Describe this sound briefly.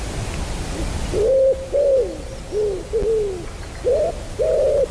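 Common wood pigeon singing.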